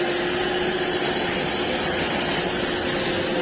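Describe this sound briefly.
JCB 3DX backhoe loader's diesel engine running steadily as it digs and pushes soil, with a steady humming tone through most of the stretch.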